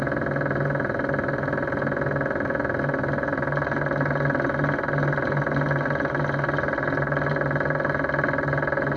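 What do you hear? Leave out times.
Drill press motor running steadily with the hole saw spinning free above a plastic safety helmet, not yet cutting.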